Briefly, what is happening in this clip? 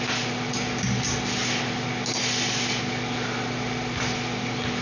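A hand handling objects on a desk, giving a few short, soft clicks and rustles over a faint steady hum of room tone.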